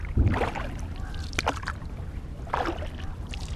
Kashi Art Residency, Khakkhaturret Island, Kerala, India